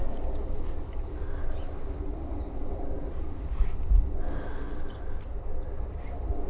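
Irregular low rumble of wind on the microphone, with a fast, even high-pitched insect chirping faintly behind it.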